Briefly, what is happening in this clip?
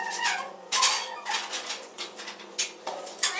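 Steel scaffolding and props clanking as they are handled: a run of sharp metal clangs, some ringing briefly.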